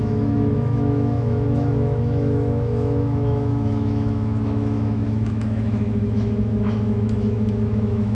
Leigthon, Valparaíso, Chile - distant ship horns
distant ship horns
Región de Valparaíso, Chile